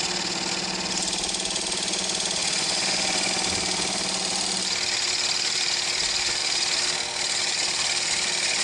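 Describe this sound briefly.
Benchtop metal lathe running steadily with a motor hum, its tool taking light cuts on a spinning yellowheart blank.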